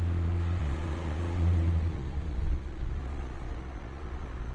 Brussels, Rue de la Source
workers on a facade.
Saint-Gilles, Belgium, 9 December 2011, 09:56